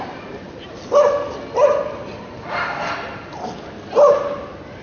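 Staffordshire bull terrier barking in excitement as she runs an agility course: four short, sharp barks spread over about three seconds.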